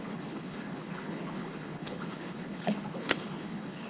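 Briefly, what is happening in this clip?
Low, steady rush of flowing stream water, with three sharp clicks.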